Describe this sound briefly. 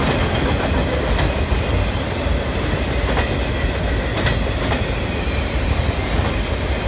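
Freight train cars, autoracks and a tank car, rolling past close by: a steady, loud, low rumble with wheels clicking over rail joints.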